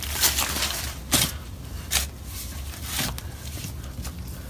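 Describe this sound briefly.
Shovel digging and mixing clay soil and gravel in a planting hole: irregular sharp clicks of the blade striking stones, between a few longer scraping strokes.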